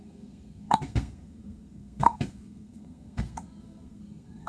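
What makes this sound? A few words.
pops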